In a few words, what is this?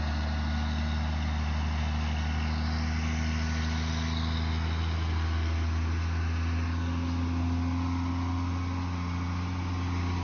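truck engine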